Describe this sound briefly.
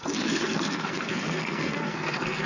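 Water pouring and splashing steadily into a bucket, its tone rising a little as it goes.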